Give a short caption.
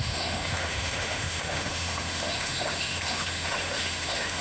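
Muddy water sloshing and splashing as a pair of bullocks drag a wooden plough through a flooded paddy field, with small birds chirping throughout.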